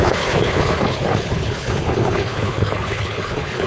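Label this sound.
tractor engine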